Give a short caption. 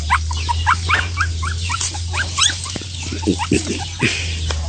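Young puppies whimpering and squeaking in short, high cries.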